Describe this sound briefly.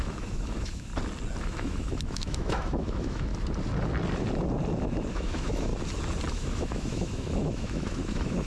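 Mountain bike ridden along a dirt trail: a steady rumble of tyres over the ground and wind buffeting the microphone, with a few sharp knocks as the bike rattles over bumps.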